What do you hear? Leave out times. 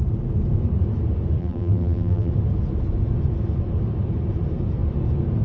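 Car driving at a steady speed on an open road, heard from inside the cabin: a steady low rumble of tyres and engine.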